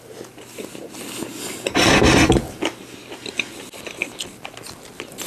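A person biting into and chewing a chicken burger in a brioche bun, with small, wet mouth clicks. There is a louder burst of noise about one and a half seconds in.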